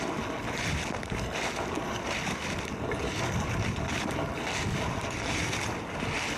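Footsteps crunching and rustling through dry leaf litter at a steady walking pace, about a step a second.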